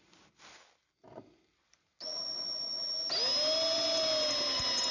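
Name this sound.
cordless drill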